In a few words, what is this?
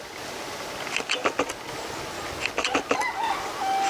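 clicks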